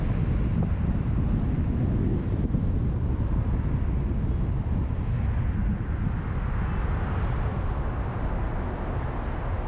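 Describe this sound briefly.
Steady low rumble of a car driving, with road and wind noise.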